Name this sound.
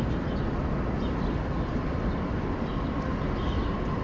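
city ambience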